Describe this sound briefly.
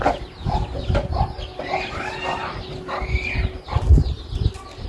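Chickens clucking with birds chirping throughout, over knocks and clanks as a kettle and firewood are handled on a small sheet-metal wood stove.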